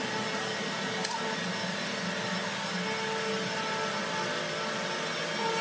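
Steady drone of woodworking workshop machinery, with a sharp click about a second in; it cuts off suddenly near the end.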